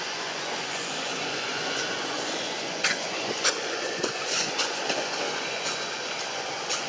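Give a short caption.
Steady outdoor background hiss.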